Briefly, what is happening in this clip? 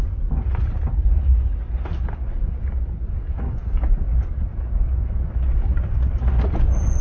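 A 2004 Range Rover HSE driving down a rutted dirt trail, heard from inside the cabin: a steady low rumble of engine and tyres, with frequent short knocks and rattles as it goes over the ruts.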